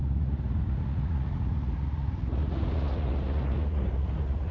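Vehicle in motion: a steady low engine and road rumble with wind buffeting the microphone. The noise grows brighter and hissier about two and a half seconds in.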